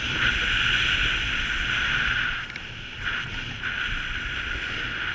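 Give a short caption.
Snowboard sliding and carving over groomed snow: a continuous hissing scrape that swells and fades with the turns, with some wind rumble on the microphone.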